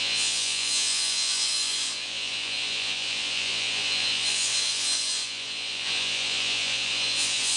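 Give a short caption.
Table saw running steadily.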